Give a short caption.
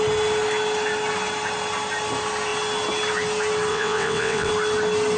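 A small electric motor running steadily, with rushing air and one constant whine held at the same pitch throughout.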